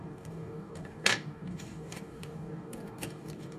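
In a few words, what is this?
sock knitting machine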